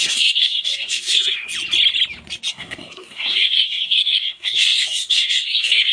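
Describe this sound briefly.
A flock of budgerigars chattering without a break, many high chirps, warbles and squawks overlapping.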